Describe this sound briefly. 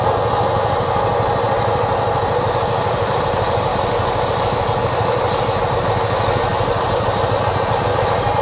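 Small electric motors of a Huina 580 RC excavator whirring steadily as it digs and loads sand.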